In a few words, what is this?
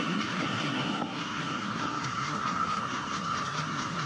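flour mill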